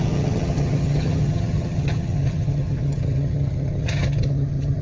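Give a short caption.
A motor vehicle engine running close by.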